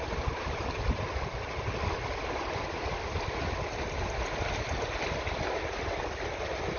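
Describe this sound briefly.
Shimanto River water rushing steadily past.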